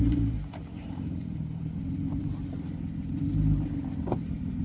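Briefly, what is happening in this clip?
Four-door Jeep Wrangler's engine at low speed, revving up and dropping back in repeated short throttle swells as it crawls over boulders. A few sharp knocks come through now and then.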